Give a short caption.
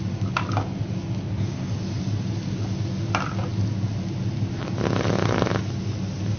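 Snow crab sizzling on a hot teppanyaki steel griddle.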